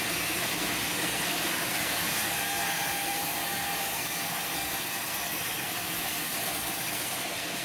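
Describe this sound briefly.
Large sawmill band saw running steadily as timber boards are fed through it: a continuous machine hum under the hiss of the blade cutting wood.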